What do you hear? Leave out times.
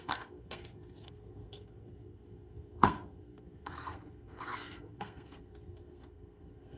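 Playing cards being handled and drawn from the deck: scattered soft clicks and short card-on-card rustles.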